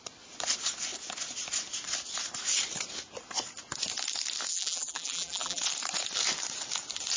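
A trading-card pack's foil wrapper being crinkled and torn open by hand, the crackling getting busier and louder about three and a half seconds in.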